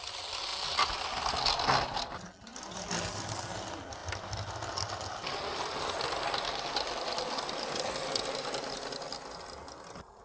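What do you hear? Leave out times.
Lego train's electric motor whirring as the train runs along plastic track, with quick clicks from the wheels and track, getting louder and softer as it goes.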